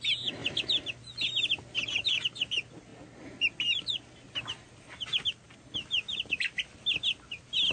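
Several two- to three-week-old chicks peeping, many short high chirps in quick runs with brief pauses between them.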